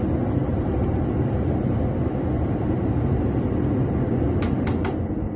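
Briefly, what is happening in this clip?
Smart Air Blast Mini air purifier's fan running at speed 3, a steady low rush of air.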